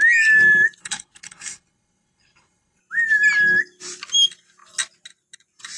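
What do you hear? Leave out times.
Black-capped lory whistling.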